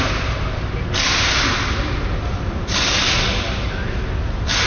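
Short bursts of hiss, each about half a second long, repeating about every one and a half to two seconds over a steady low rumble.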